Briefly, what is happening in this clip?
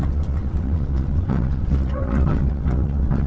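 Taiwan Sugar Railway narrow-gauge passenger car running along the track: a steady low rumble with irregular clacks and knocks from the wheels and rails.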